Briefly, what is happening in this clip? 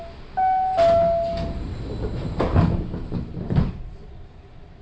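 Osaka Monorail car's door chime, five short ringing notes.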